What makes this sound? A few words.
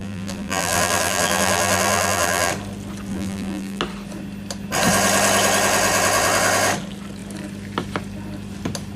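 filling machine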